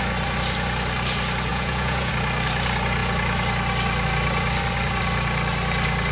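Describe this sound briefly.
Eicher 28 hp tractor's diesel engine running steadily under load as it pulls a tillage implement through vineyard soil, with frequent sharp clicks and rattles.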